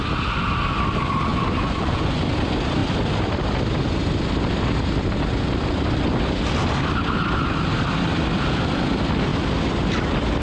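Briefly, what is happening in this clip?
Rental go-kart engine running hard at racing speed, heard onboard, with the tyres squealing briefly through corners several times.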